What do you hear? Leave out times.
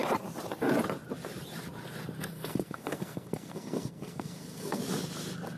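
Jeep Cherokee driving a rough, snowy lane: the engine runs steadily under a lot of knocking and clatter from the bumpy track.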